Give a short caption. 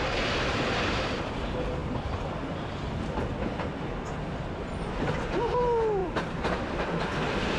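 Heritage train running steadily, heard from an open carriage window: a continuous rumble of wheels on the track with clickety-clack.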